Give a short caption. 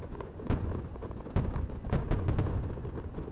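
Fireworks display: aerial shells bursting in an irregular rapid series of deep booms and sharp cracks, one after another.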